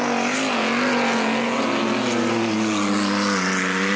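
Stock car engines running hard as several cars race through a dirt-track corner. The main engine note dips slightly near the start, then holds fairly steady over a rush of tyre and dirt noise.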